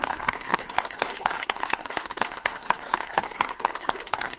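A small group of people applauding, a dense run of hand claps.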